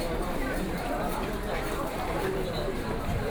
號慈濟醫院花蓮院區, Hualien City - Walking in hospital
Walking in hospital, Then walking out of the hospital, Traffic Sound
Please turn up the volume
Binaural recordings, Zoom H4n+ Soundman OKM II